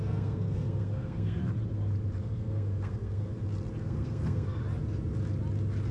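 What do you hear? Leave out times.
Coyote Stock Fox-body Mustang's 5.0-litre Coyote V8 idling at the drag-strip starting line.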